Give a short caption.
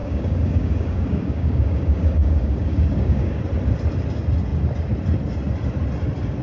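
Freight train of tank cars rolling past on the rails, making a steady low rumble.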